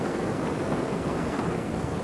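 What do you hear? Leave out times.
Steady rush of wind buffeting the microphone and water hissing past the hull of a moving motorboat.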